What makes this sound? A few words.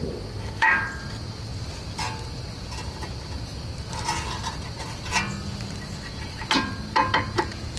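brake shoes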